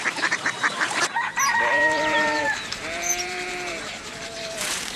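A rooster crowing: a burst of rapid clucking, then from about a second and a half in a long drawn-out crow, followed by shorter calls.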